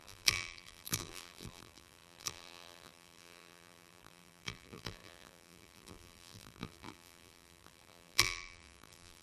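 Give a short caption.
Metal hand tools clinking and knocking on the cylinder head of a Yamaha YZ250F engine as its head bolts are loosened with a socket and breaker bar: a handful of sharp, scattered clanks.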